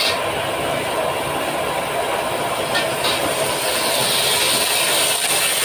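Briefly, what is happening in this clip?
Fried rice being stir-fried in a wok: a steady burner and frying noise, with irregular metal clanks of the spatula against the wok.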